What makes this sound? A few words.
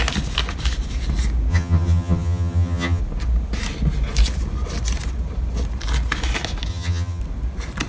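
paper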